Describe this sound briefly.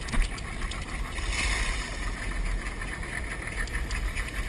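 Crawfish trap being hauled out of shallow marsh water over an aluminum skiff's side: water splashing and running off the mesh.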